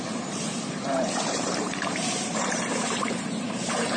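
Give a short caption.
Pond water sloshing and splashing as people wade and a cast net is gathered in by hand.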